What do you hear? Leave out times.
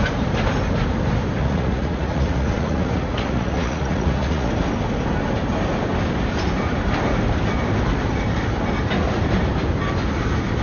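CSX freight train cars rolling past, a steady rumble of wheels on rail with irregular clicks as the wheels pass over rail joints.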